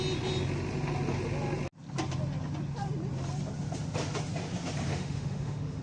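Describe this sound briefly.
A heavy engine running steadily.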